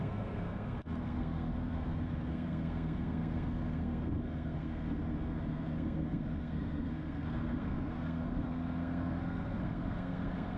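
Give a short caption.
Motorcycle engine running at a steady cruising speed while riding, over road and wind noise.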